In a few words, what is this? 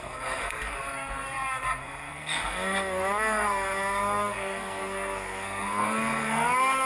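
snowmobile engine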